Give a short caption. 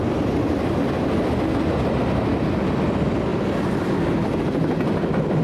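Freight cars of a passing Norfolk Southern train (boxcars, gondolas and tank cars) rolling by close at hand: steel wheels running steadily on the rails with a clickety-clack over the joints.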